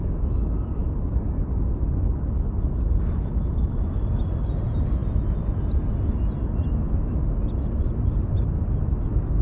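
Steady low outdoor rumble with a few faint, thin high chirps over it.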